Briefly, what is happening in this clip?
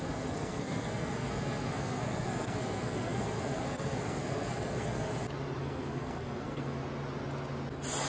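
Steady drone of workshop machinery. A compressed-air spray gun hisses over it in bursts.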